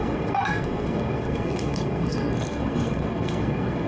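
Bread frying in a little oil in a nonstick pan: a faint, steady sizzle with small scattered crackles. A metal utensil clinks against the pan about half a second in, and there is a short click near the end.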